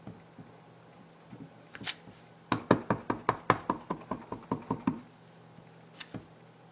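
Acrylic stamp block tapped rapidly on an ink pad to ink the stamp: a run of about fifteen sharp taps, roughly six a second, lasting about two and a half seconds. A few single knocks come just before and after it as the block is picked up and set down.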